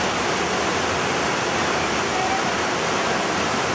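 Waterfall: a steady, loud rush of white water pouring and splashing over rock ledges.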